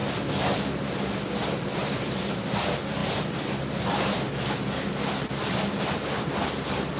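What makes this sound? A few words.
paint roller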